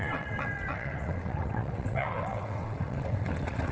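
Pekin ducks calling with a few short quacks, the clearest a little past halfway, over a steady low rumble.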